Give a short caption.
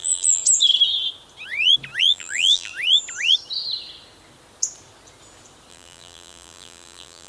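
Songbirds chirping and singing.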